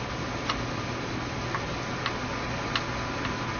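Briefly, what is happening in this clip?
RCA A25 vacuum tube radio's speaker giving a steady hiss of static over a low hum, with a faint steady tone, while tuned to a weak test signal radiated from a signal generator during loop-antenna alignment.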